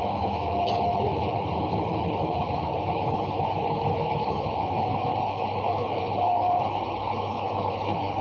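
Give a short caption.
Italclean Liberty 200 dry-cleaning machine running.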